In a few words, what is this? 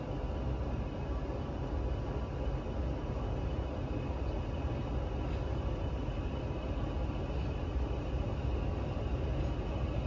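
diesel locomotive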